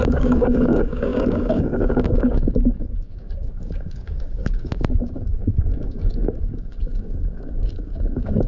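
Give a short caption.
Underwater sound picked up by a GoPro in its waterproof housing: a steady muffled rumble of water and the diver's movement, with a few sharp clicks.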